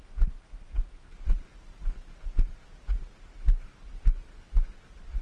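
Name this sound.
footsteps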